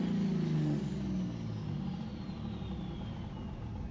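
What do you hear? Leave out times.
Lifted Dodge Ram pickup's Cummins turbo-diesel revved hard during a burnout, its rear tyres spinning. The revs rise and fall in two long pulls.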